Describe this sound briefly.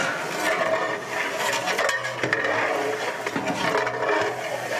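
A long metal ladle scraping and stirring mutton, onions and oil inside a large aluminium cooking pot, with irregular clicks of metal knocking on the pot.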